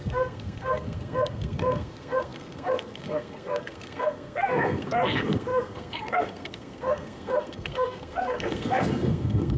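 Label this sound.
dog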